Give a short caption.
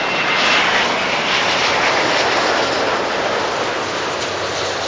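Airbus A350-900's twin Rolls-Royce Trent XWB turbofans as the airliner passes low with gear down.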